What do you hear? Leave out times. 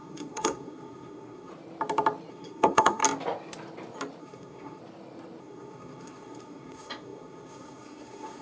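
Light metallic clinks and taps of a steel rod against a wooden slab as it is swung to scribe a circle: a single click.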